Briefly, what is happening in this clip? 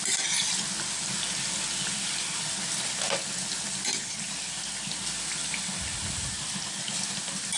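Hot oil sizzling steadily in a steel frying pan as fried sweet tikkiyan are lifted out with a metal spoon, which clicks sharply against the pan a few times.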